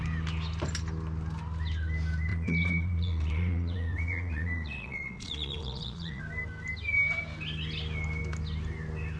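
Small birds chirping and twittering in quick short calls throughout, over a steady low mechanical hum.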